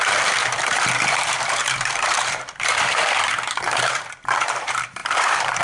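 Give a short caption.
Large plastic Mega Bloks First Builders blocks clattering against each other on a tabletop as they are pushed around and sorted by hand.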